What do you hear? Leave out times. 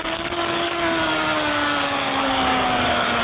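Racing superbike engine heard onboard at race speed, its pitch climbing and falling with the throttle through corners.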